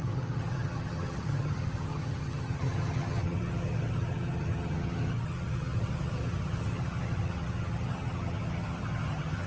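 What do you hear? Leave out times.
Yanmar Arashio DE31F's inboard diesel engine running steadily under way, a low drone with water rushing past the hull.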